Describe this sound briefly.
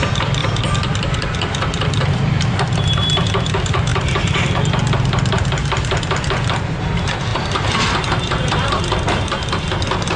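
Steady low machine hum, with many small clicks and clinks of a steel spoon against glasses as thick cold coco is spooned into them.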